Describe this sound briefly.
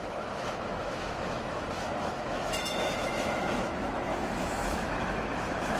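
DART light-rail train passing close by on street track.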